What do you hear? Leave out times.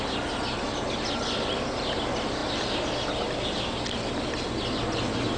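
Outdoor ambience: small birds chirping in many quick, short calls, over a steady low hum.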